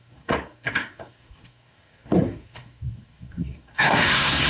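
A few short knocks and clicks of handling, then about four seconds in a single-handle bathtub shower valve is turned on and water starts running in a steady rush.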